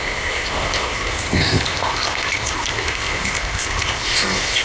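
Steady outdoor water-and-wind noise with a low rumble, broken by a dull thump about one and a half seconds in and a few sharp clicks.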